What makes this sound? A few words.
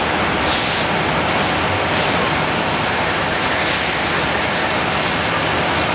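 fire truck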